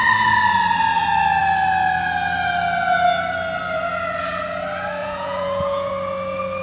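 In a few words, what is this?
siren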